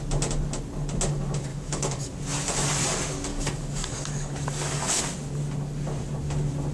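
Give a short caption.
Cable car cabin travelling along its cable, heard from inside.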